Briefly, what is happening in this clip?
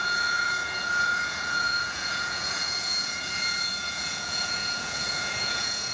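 Jet engines running at taxi power: a steady high whine over a low rumble.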